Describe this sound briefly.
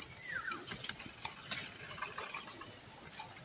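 Steady high-pitched insect drone.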